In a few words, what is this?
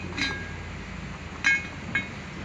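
metal parts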